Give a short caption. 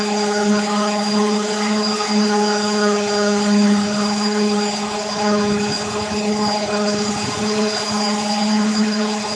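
Electric palm sander running steadily with a constant motor whine while sanding the wooden top of a kitchen island before its clear coat, with some rougher scuffing now and then as the pad works the wood.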